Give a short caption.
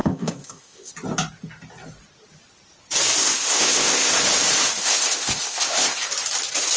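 A few light knocks and handling sounds.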